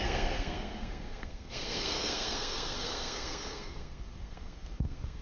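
A man's slow, deliberate yoga breathing, clearly audible: a long exhale that ends about a second in, then a long inhale of about two seconds. A short click comes near the end.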